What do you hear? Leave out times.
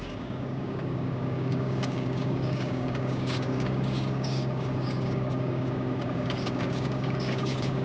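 Peterbilt 379 semi's diesel engine running as the truck manoeuvres and backs in.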